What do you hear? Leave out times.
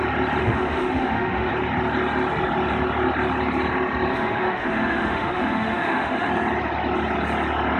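Marine travel lift's engine and hydraulic hoist running steadily while lifting a sailboat in its slings.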